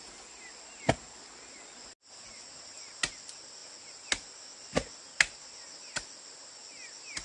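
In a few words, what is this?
chopping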